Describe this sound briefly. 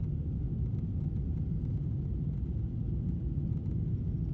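Steady low rumble of an airliner heard from inside its cabin during takeoff: engine and airflow noise, with no change in pitch or loudness.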